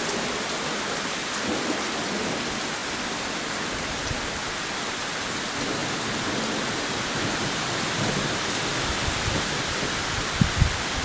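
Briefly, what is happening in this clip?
Heavy rain pouring steadily, a dense even hiss, with a few brief low thumps scattered through it.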